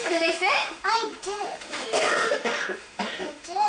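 A young child talking indistinctly, with a cough about two seconds in.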